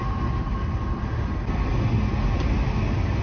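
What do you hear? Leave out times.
Loud, steady wind and road noise inside a car at expressway speed, with the windshield cracked and its loose molding flapping against the glass.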